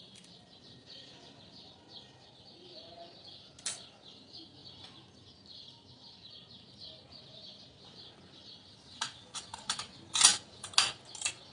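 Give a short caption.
Kitchen utensil sounds.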